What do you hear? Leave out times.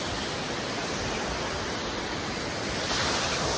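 Surf washing on an open beach, a steady rush that swells and eases, with wind buffeting the microphone.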